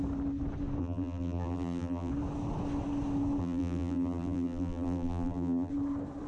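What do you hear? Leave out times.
Wind on the microphone and water rushing past the hull of a Diam24 trimaran under sail.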